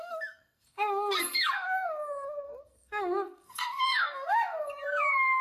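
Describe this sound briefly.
Chihuahuas howling: a run of loud, wavering howls that rise and fall in pitch.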